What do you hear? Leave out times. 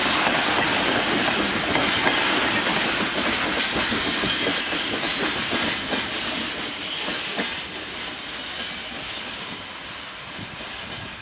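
Freight train wagons rolling past, their wheels clacking over rail joints.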